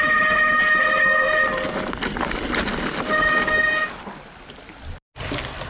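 Mountain bike disc brake squealing in a steady high tone for about two seconds, then again briefly near the middle, over the rattle of tyres rolling on a rocky trail. About five seconds in, a sudden cut leaves a much quieter outdoor background.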